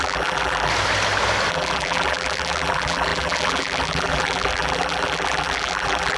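Shallow creek flowing over rocks and gravel, a steady rippling rush of water.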